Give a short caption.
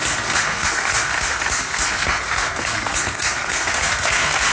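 Audience applauding: many hands clapping densely and without a break.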